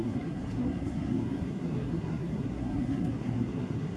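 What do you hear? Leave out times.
Steady cabin noise of a Boeing 777-300ER in flight: a low, even rumble of engine and airflow noise.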